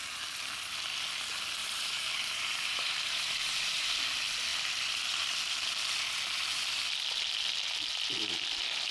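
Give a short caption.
A Cumberland sausage wheel sizzling in a hot frying pan, the sizzle growing steadily louder.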